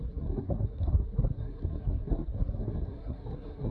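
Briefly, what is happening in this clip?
Wind rushing over the microphone, mixed with the rattle and tyre noise of a mountain bike descending a gravel road at speed.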